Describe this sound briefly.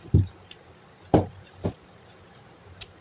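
A wooden rolling pin knocking against the work surface as it rolls out paratha dough: about six dull, irregularly spaced thuds.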